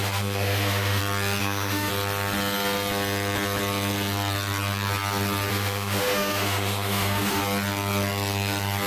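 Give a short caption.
Ultrasonic cleaning bath of an MST-20 fuel-injector cleaner running: a steady electrical buzz with a strong hum under it and a hiss above, while it cleans a fuel injector submerged in cleaning fluid.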